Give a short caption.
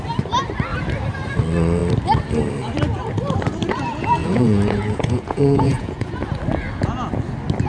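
Children's voices and shouts on a football pitch, with repeated short thuds of footballs being kicked.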